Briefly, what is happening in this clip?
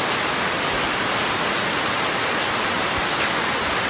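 Steady rain falling, an even hiss that neither builds nor stops.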